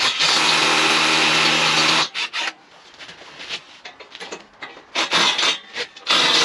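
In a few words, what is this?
power tool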